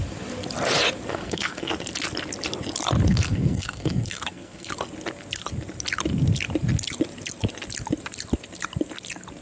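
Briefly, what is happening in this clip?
Close-miked eating of soft rice vermicelli in sweet coconut milk: wet chewing and squishing with many quick lip smacks and mouth clicks.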